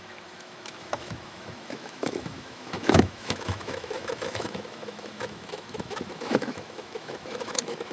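Irregular clicks, taps and rustling of hands handling a test lead with an alligator clip inside a car, with a few sharper clicks standing out.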